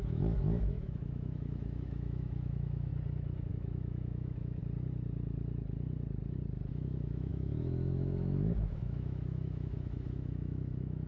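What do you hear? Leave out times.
Yamaha MT-09's three-cylinder engine through an Akrapovič exhaust: it revs up.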